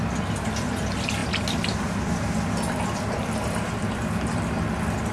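Water poured from a steel tumbler onto a steel plate, a brief splash at the start followed by a few scattered drips.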